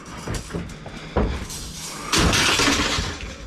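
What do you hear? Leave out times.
Scrap metal being unloaded and thrown down piece by piece.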